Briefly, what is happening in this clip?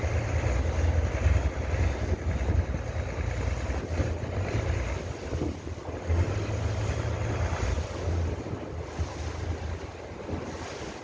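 Wind buffeting the microphone over the steady rush of water along the hull of a river boat under way.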